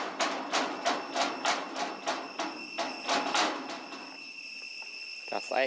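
A rapid run of knocks or rattles, about three a second, that stops after about three and a half seconds, over a steady high insect drone. A short voice-like call comes near the end.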